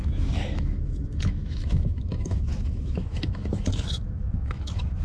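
An electrical cable and a plastic zip tie rubbing and clicking against plastic dash trim as they are pushed through a tight gap behind the panel. The clicks and scrapes are small and come at uneven intervals, over a steady low rumble.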